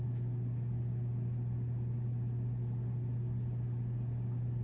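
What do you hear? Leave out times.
A steady low hum of room background noise that does not change, with a few faint ticks now and then.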